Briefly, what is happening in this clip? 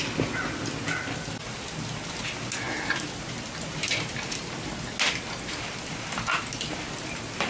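Wood fire crackling in an open hearth: a low, steady hiss with scattered sharp pops and clicks.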